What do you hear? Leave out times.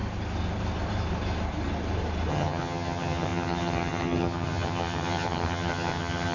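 1929 Model A Ford's rebuilt four-cylinder flathead engine running steadily at idle on its first run after the rebuild, sounding pretty good.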